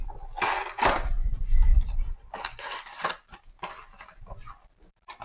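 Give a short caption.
Cardboard trading-card hobby box being opened and its foil card packs pulled out: a run of short rustles, scrapes and knocks from the lid flap and packs, with a few soft low thuds of the box being handled.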